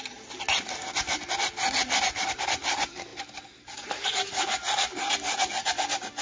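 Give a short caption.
Sandpaper rubbing by hand along the routed edges of a 1.5-inch PVC pipe.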